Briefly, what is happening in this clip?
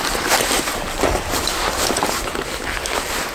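Irregular rustling with scattered clicks and knocks of camping gear being handled as a backpack is swung on.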